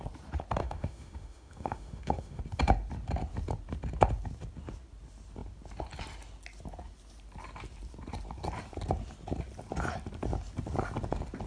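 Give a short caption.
Dog gnawing on an antler chew.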